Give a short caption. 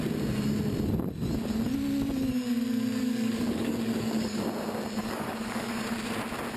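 TBS Discovery quadcopter's electric motors and propellers in flight, heard through the onboard camera.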